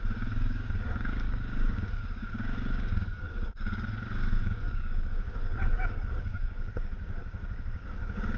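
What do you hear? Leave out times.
ATV engine running at low speed over rough, muddy ground, its note rising and falling with the throttle.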